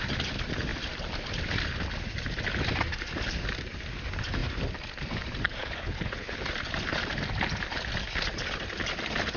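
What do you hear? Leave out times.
Mountain bike riding fast down a dry dirt trail: wind buffeting the microphone over tyre noise on dirt and leaves, with a steady run of clicks and knocks as the bike rattles over bumps.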